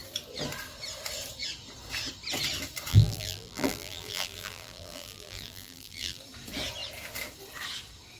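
Close-up eating sounds: fingers mixing and squishing rice with curry on a steel plate, with chewing and small wet mouth clicks. A single dull low thump about three seconds in.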